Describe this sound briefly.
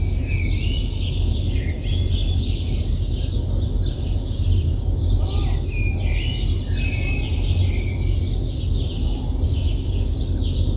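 Many birds chirping and calling over a steady low city hum.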